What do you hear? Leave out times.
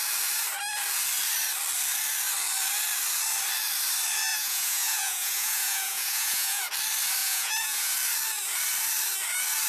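Two-and-a-half-week-old red-rumped parrot nestlings calling together in the nest box: a loud, continuous, raspy chorus of overlapping short cheeps that rise and fall, with a couple of sharp clicks.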